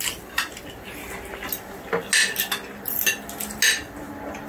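Spoons and forks clinking and scraping against plates during a meal: scattered sharp clinks, the two loudest a little after two seconds in and about a second and a half later.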